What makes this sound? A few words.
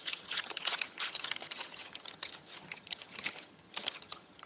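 plastic bag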